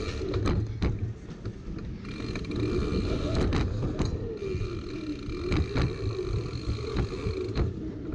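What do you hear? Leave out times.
Mountain bike tyres rumbling over plywood ramps and rollers at speed, with frequent knocks and rattles from the bike as it hits the transitions.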